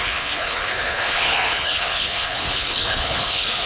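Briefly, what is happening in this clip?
Cordless electric hair clipper buzzing as it cuts hair.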